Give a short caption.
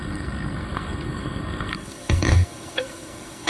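Capsule espresso machine running as it dispenses coffee into a glass of milk: a steady low pump hum with faint ticking.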